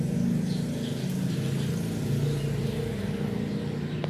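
A steady low engine hum whose pitch drifts slightly.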